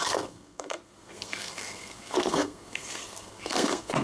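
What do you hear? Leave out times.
Hands squeezing and kneading a soft, fluffy green dough in a plastic bowl, giving a dense run of irregular crackles, pops and squishes.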